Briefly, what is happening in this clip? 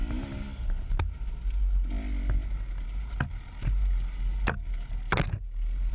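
KTM dirt bike engine heard from on board, its revs rising and falling as it is ridden along a rough wooded trail, with a heavy low rumble and frequent sharp knocks and rattles as the bike hits bumps and brush.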